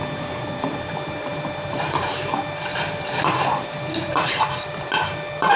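A steel spoon scraping and tapping against a plate as washed rice is pushed off it into a steel pot of water. The sharp scrapes and clicks start about one and a half seconds in and repeat a couple of times a second, over a faint steady hum.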